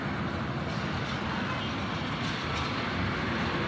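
Busy highway traffic passing close by: a large truck and other vehicles going past, with a loud, steady rumble of engines and tyres.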